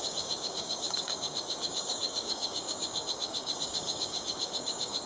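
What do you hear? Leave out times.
Recorded advertisement call of a male strawberry poison frog played back through a small speaker: a continuous high-pitched buzzing made of rapid, evenly spaced pulses.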